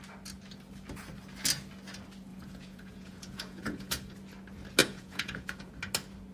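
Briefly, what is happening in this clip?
Small metallic clicks and taps of a washer and nut being fitted and hand-threaded onto a screw at the corner joint of a steel table frame.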